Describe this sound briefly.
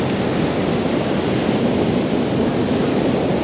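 Beach sand hissing and pouring through a long-handled metal sand scoop as it is shaken to sift out a metal-detector target, a steady rushing noise.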